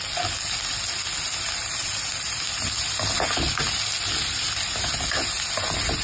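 Chopped red onions and dried chillies sizzling in hot oil in a nonstick frying pan, tempering. A spatula stirs them, with a few sharp scrapes and clicks against the pan a little past halfway through.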